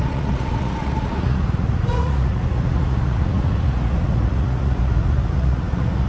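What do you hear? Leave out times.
Street traffic heard from a moving bicycle: a steady low rumble of road and wind noise, with motorbikes and cars passing.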